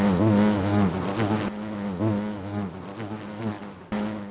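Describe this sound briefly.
A buzzing like a flying insect, a low hum whose pitch wavers up and down.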